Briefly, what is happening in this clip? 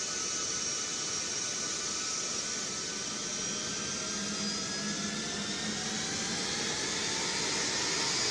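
Boeing C-17 Globemaster III's four Pratt & Whitney F117 turbofans running at taxi power, a steady jet roar with high turbine whines.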